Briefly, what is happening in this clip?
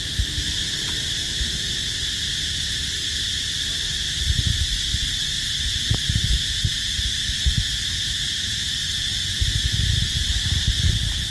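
A steady chorus of insects droning in one high, unbroken band.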